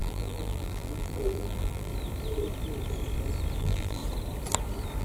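Birds outdoors: a pigeon cooing a couple of times and small birds chirping, over a steady low rumble. A single sharp click comes near the end.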